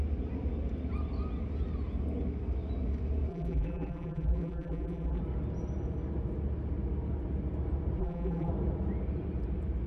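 Outdoor park ambience: a steady low rumble with a few faint, short bird chirps scattered through it.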